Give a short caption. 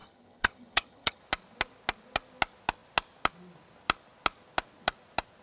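A hand hammer repeatedly strikes a steel chisel bar, digging the test hole in compacted soil through a density plate for a sand-replacement density test.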